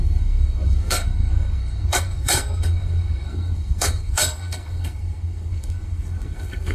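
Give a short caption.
Wood-Mizer BMS250 bandsaw blade sharpener running.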